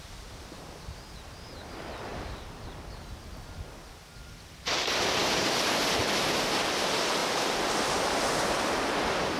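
Surf washing on the beach with wind on the microphone, a steady noise with no pitch. About halfway through it jumps abruptly much louder and stays steady until it cuts off just as abruptly.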